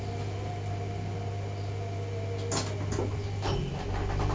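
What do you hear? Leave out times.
Electric multiple unit heard from its cab: a steady hum of the standing train's electrical equipment with a few sharp clicks.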